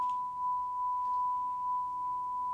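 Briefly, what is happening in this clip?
A single high, pure ringing tone held and slowly fading as the last sound of a piece, with faint low sustained notes underneath.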